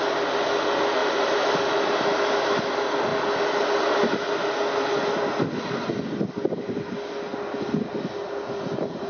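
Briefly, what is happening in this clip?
Timberpro TF840B forwarder working: a steady machine noise from its engine and hydraulics, with a steady whine, as the crane handles logs.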